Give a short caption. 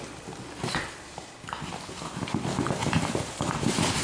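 A small terrier chewing and mouthing a fabric pillow.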